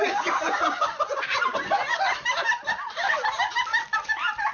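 People laughing hard: a continuous run of quick, high-pitched cackles.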